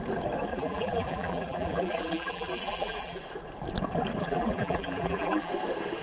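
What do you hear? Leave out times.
Scuba regulator breathing heard underwater.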